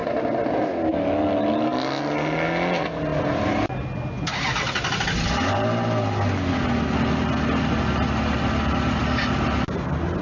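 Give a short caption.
A run of sports cars accelerating hard, one after another, including an Alfa Romeo Giulia and a V8 Maserati GranTurismo. Each engine revs up in rising sweeps that drop back at each gear change and climb again.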